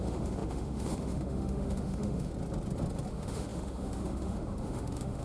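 Cab of a vehicle driving on a dirt road: steady engine and tyre rumble, with a few short knocks or rattles.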